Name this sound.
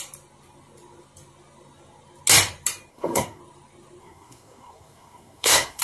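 staple gun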